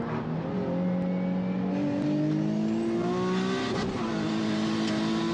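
Single-turbo Nissan 350Z's V6 engine on a hard pull, heard from inside the cabin: the note climbs steadily, drops with an upshift about three and a half seconds in, then climbs again.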